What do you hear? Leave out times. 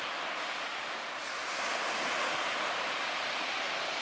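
Small sea waves breaking and washing up a sandy beach.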